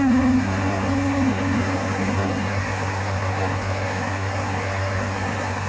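A woman humming one held note for about three seconds, dipping slightly in pitch and breaking up near the end, over a steady low hum and hiss.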